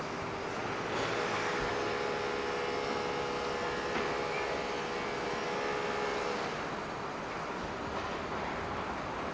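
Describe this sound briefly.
Street traffic.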